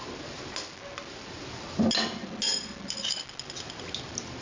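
Metal spoons clinking and tapping against a ceramic plate and a metal cooking pot while spices are added. There are several light, ringing clinks, the loudest about two seconds in.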